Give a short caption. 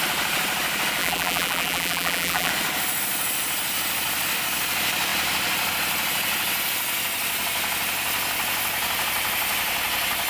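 Band sawmill's engine running steadily at idle, with no cut under way.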